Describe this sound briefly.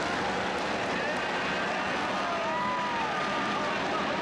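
A pack of IMCA Hobby Stock cars running on a dirt oval, their V8 engines rising and falling in pitch as they pass through the turns, with crowd voices close by.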